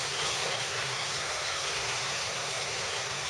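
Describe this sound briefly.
Steady wash of small waves on the water's edge, an even hiss with no distinct splashes.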